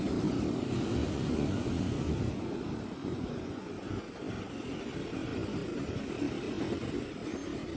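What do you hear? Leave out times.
Sea surf breaking and washing up over a sand beach, with strong wind rumbling on the microphone.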